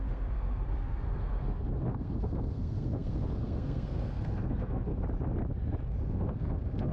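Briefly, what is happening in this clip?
Steady wind rushing over the microphone of a camera on a road bike ridden at about 35–40 km/h.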